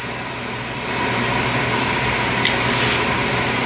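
A steady low mechanical hum with a faint hiss under it, and a single faint click about two and a half seconds in.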